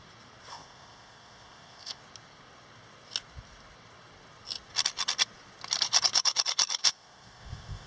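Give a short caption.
Mora knife carving a cedar spatula, rounding its bottom.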